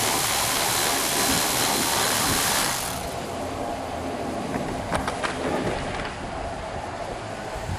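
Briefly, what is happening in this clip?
Cordless electric ratchet running a Torx T30 bolt out, in two runs.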